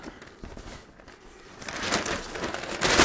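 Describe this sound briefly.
Newspaper being rustled and crumpled by hand and stuffed into a wood cookstove's firebox as fire-starting paper.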